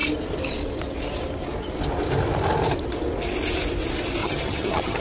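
Rustling and light clicks of dry orchid roots and chunky potting medium being pulled apart by hand, with pigeons cooing in the background.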